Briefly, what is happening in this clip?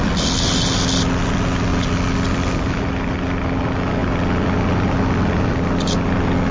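Training helicopter's engine and rotor running steadily in a low hover, heard inside the cabin.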